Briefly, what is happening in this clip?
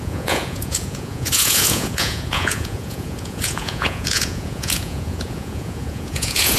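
Small plastic containers being handled and opened by hand: sharp plastic clicks and short scrapes.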